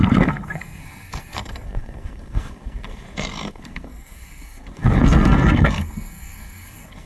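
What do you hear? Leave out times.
A diver breathing underwater through diving breathing gear.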